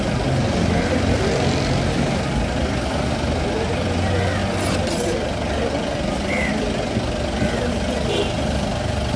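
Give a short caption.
Steady low running of an idling engine, with a few sharp knocks of a knife striking a wooden chopping board as tuna is cut into pieces, and background voices.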